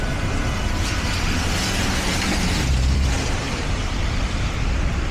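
City street traffic on wet roads: a steady hiss of tyres and engine noise, with a heavier vehicle's low rumble swelling about two and a half seconds in.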